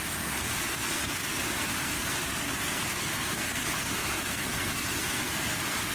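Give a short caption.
Large waterfall, white water plunging down a steep rock face: a loud, steady rush of falling water that never changes.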